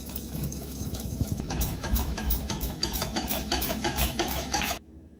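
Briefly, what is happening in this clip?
Wire whisk beating liquid batter in a bowl, its tines clicking rapidly against the bowl's side.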